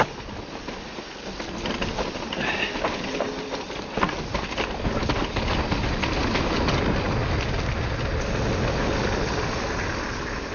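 Mountain bike riding over rough ground: knocks and rattles from the bike, then a steady rushing of tyres and wind on the microphone that grows louder about halfway through.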